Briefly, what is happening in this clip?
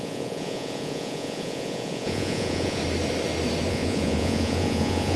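AH-64D Apache Longbow attack helicopter running on the ground with its rotor turning: the whine of its twin turboshaft engines rises in pitch over a rapid rotor beat.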